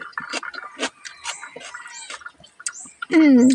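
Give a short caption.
Raw cucumber being bitten and chewed close to the microphone: a string of crisp crunches and small wet mouth clicks.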